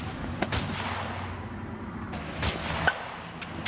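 Several sharp knocks and clicks, with a burst of rushing noise about a second in that fades away.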